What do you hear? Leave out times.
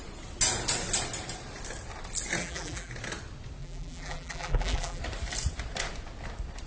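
Cats eating dry kibble in a wire cage: light, irregular clicks and crunches.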